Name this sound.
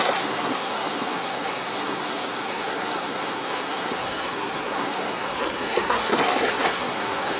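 river rapids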